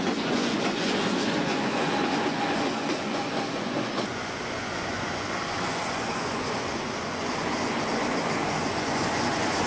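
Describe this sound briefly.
Freight train of double-deck car-carrier wagons rolling past at close range: a steady rumble with rapid clicking of wheels over rail joints.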